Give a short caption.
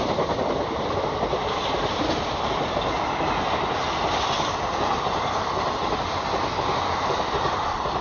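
WAP-5 electric locomotive's horn sounding in repeated long blasts, the pitch shifting between blasts. The horn goes on, several tones together, as the train draws level.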